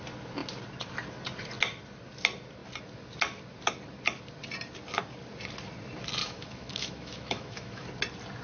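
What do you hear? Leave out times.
Metal spoon and fork tossing a dressed salad on a ceramic plate: irregular clinks and scrapes of the utensils against the plate.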